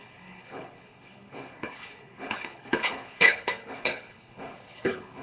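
Utensil clinking and scraping against a stainless steel mixing bowl in a run of irregular sharp knocks, while the sticky banana and rice mixture is scooped out.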